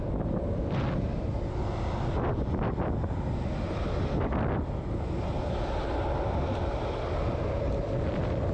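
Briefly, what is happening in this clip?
Wind rushing over an action camera's microphone during a downhill ride at about 23 mph, with a steady rumble of wheels rolling on asphalt.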